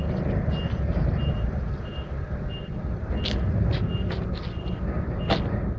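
A vehicle's reversing alarm beeping evenly, about one and a half beeps a second, over a low engine rumble, with a couple of sharp knocks.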